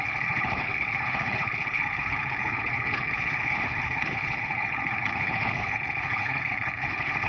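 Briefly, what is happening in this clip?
Quarter midget race car's single-cylinder Briggs & Stratton Animal engine running at a steady, even pitch, heard from on board the car.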